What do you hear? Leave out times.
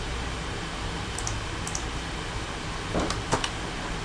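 Computer mouse clicks, scroll-wheel ticks and occasional keyboard key presses, scattered and irregular, over a steady low background hum.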